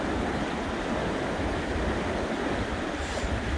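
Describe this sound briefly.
Fast, shallow river running over a stony bed: a steady rush of water.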